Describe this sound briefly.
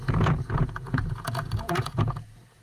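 Handheld power drill driving screws into wooden framing lumber, the motor running in repeated runs with rapid ticking, to tighten and stiffen the frame.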